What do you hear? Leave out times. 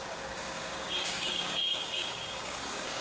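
Busy city street traffic with vehicle horns honking.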